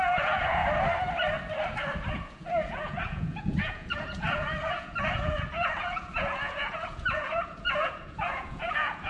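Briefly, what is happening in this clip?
A pack of beagles baying while running a rabbit.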